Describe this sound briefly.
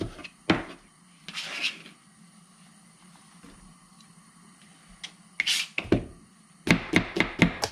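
Chef's knife slicing an onion on a plastic cutting board.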